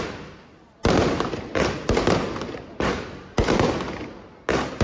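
Aerial firework shells bursting overhead in a rapid series of sharp bangs, one or two a second, each trailing off in a long echo.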